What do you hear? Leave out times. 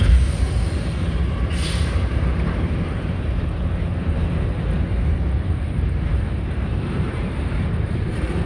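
A Norfolk Southern diesel locomotive passes close by.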